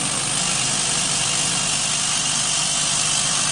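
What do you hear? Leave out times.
Steady, even hum and hiss of a 100 W CO2 laser cutting machine running as it slowly cuts through 10 mm acrylic.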